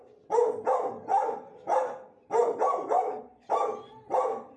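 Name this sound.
dog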